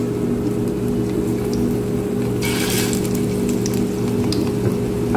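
Prawn vada patties frying in a shallow layer of hot coconut oil, with sparse faint crackles of sizzling and a short louder burst of sizzle a little past two seconds in as a second patty is laid into the oil. A steady low hum runs underneath.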